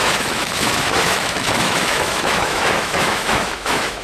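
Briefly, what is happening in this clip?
Camping gear rustling and crackling as it is handled and packed away.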